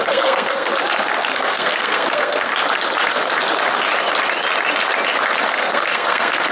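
Audience applauding steadily, with many hands clapping at once and some voices mixed in.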